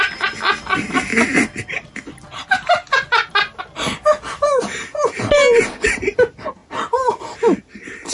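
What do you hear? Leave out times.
A person laughing hard in a long run of quick, repeated bursts.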